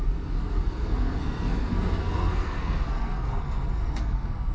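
Steady engine and road rumble of a motorhome crawling through congested traffic, heard from inside the cab.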